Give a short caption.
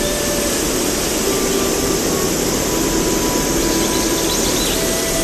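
Background soundtrack: a steady rushing noise under slow, scattered held notes.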